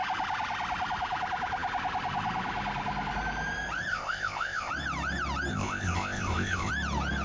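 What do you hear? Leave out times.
Emergency vehicle sirens.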